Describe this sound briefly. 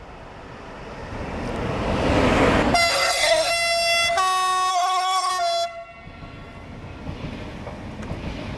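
Train horns sounding at a station.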